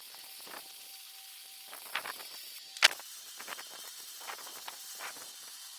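Stick (arc) welding on steel with a cheap stick welder: the electrode's arc hissing and crackling steadily, with scattered sharp pops and one louder crack about two and a half seconds in.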